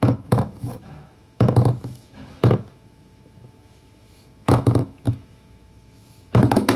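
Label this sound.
highlighter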